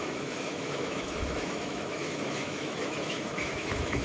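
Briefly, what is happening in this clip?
Steady background noise, an even hiss with a few faint soft knocks.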